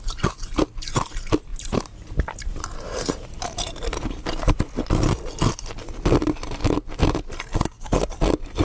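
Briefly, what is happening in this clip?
Close-miked crunching and chewing of frozen basil-seed ice, with dense crackling bites and the ice cubes clicking and scraping as they are broken off the block by hand.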